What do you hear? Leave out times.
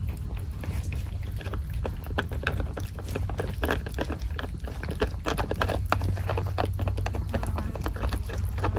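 Several cats chewing wet cat food from bowls.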